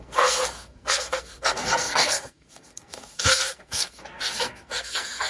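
Felt-tip marker drawn across notebook paper in about ten short, faint strokes with brief gaps between them, as large letters are written by hand.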